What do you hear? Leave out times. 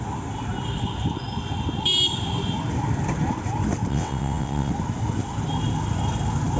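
City street traffic heard from a moving cycle rickshaw: a steady rumble of car and motorcycle engines and tyres.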